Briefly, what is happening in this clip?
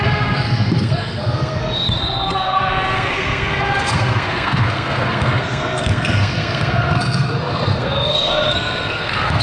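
Basketball game sounds on a hardwood court in a large hall: the ball bouncing, short high squeaks at intervals, and the indistinct voices of players and spectators throughout.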